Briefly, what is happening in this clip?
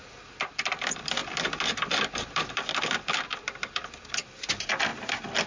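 Irregular clicks, knocks and scraping from handling the plastic and metal case of an HP all-in-one computer and driving its screws back in with a hand screwdriver.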